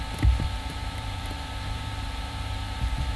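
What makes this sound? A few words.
computer keyboard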